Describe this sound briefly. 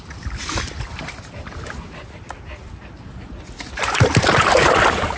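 Water sloshing and splashing as a dog wades and paws about in a shallow plastic kiddie pool, in irregular bursts, with one louder burst of splashing late on.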